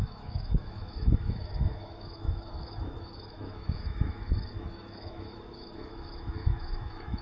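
Crickets chirping in a steady rhythm, about two chirps a second, over a constant high insect trill. Irregular low gusts of wind buffet the microphone and are louder than the insects.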